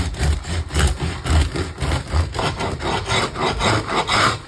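A knife sawing back and forth through a seeded wholegrain sourdough loaf to cut a slice, in steady strokes about two to three a second.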